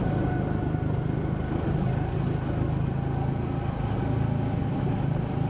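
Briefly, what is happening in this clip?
Rental go-karts' small gasoline engines running on the track, the driver's own kart loudest, its pitch rising and falling with the throttle.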